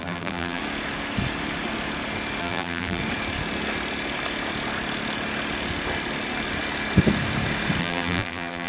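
Steady outdoor hum of distant engines, with a faint low steady tone under it and a few soft thumps about seven seconds in. The high hiss drops abruptly about eight seconds in.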